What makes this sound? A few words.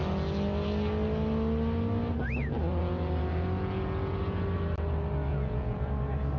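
race car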